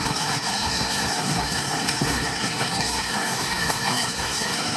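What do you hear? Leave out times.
Loud, dense wall of amplified noise from a live experimental sound act built on washing-up.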